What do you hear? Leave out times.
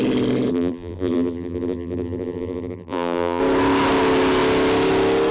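A loud car engine revving and accelerating hard.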